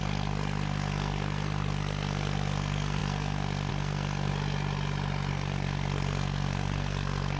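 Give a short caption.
Farmtrac tractor's diesel engine running steadily at a fairly constant speed.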